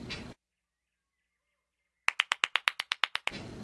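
A stretch of dead silence, then a quick, evenly spaced run of about a dozen sharp clicks or claps lasting about a second.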